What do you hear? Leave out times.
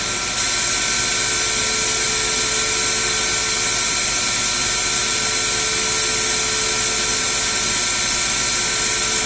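Sherline mill's spindle motor running steadily with a whine.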